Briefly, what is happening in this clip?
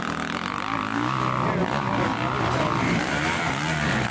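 Motocross bikes' engines racing on the track, revving up and down as the riders work the throttle through jumps and turns; several engine notes overlap, rising and falling in pitch.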